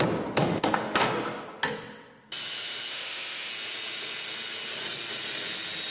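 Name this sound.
hammering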